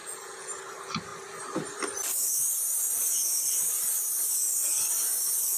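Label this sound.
grinding wheel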